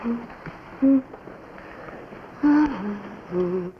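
A woman humming a tune to herself, in a series of short held notes that step up and down in pitch.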